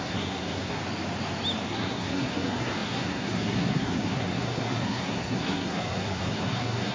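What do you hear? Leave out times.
Steady outdoor background noise with a few short, faint bird chirps scattered through it.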